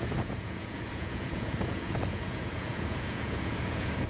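Steady low road rumble of a moving car, with wind buffeting the microphone.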